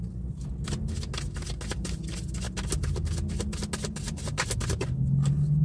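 Tarot cards being shuffled by hand: a quick run of light card clicks and flicks for about five seconds. After that a low steady hum comes up and grows a little louder.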